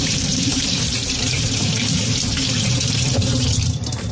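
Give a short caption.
Kitchen tap running, the water splashing over a spaghetti squash as it is rinsed by hand.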